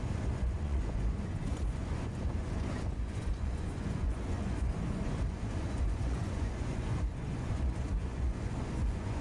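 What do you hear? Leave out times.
Steady engine and tyre rumble of a moving road vehicle, heard from inside the cabin while it cruises along a highway.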